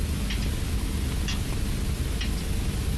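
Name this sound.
clock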